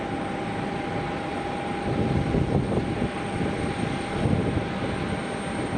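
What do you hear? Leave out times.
Steady jet whine from a parked Embraer regional jet: a held high tone over a broad rush. The low rumble swells a few times.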